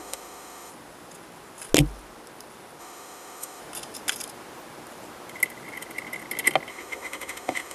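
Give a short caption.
Scattered sharp metallic clicks and knocks of a hex key and bolt being worked into a plastic bumper mount while a licence-plate relocation bracket is fitted. A few louder single knocks stand out.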